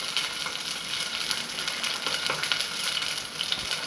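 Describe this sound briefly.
Vadagam, small onions and garlic cloves frying in hot gingelly (sesame) oil, a steady sizzle with fine crackles as the pan is stirred.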